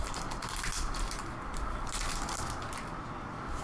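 A trading card pack's wrapper crinkling and tearing as it is opened and the hockey cards are pulled out, in several short rustling bursts.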